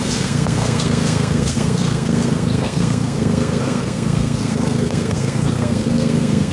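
Domestic cat purring softly and steadily, the purr pulsing in even cycles.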